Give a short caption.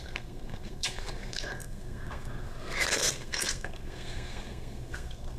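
Biting and chewing into a whole peeled pineapple eaten with no hands.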